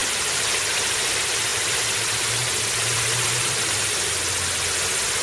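Firework fountain spraying sparks with a steady, loud hiss.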